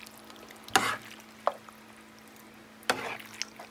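A spoon stirring thick, creamy pasta in a skillet, with about three short knocks or scrapes of the spoon against the pan, about a second in, a moment later and near the end. A faint steady hum runs underneath.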